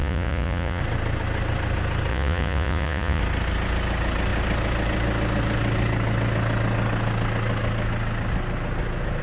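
Tractor engine idling steadily, a low, even drone with no change in speed.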